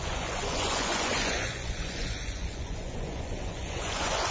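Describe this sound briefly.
Small waves on a calm Black Sea lapping onto the beach.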